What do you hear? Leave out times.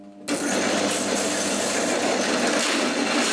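Small bench pillar drill at low speed cutting a 26 mm hole through 5 mm mild steel plate with a hole saw: a steady motor hum under loud scraping cutting noise.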